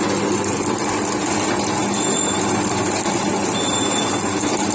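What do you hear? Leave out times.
Automatic vertical sachet-packing machine running, forming, filling and sealing a continuous strip of pouches.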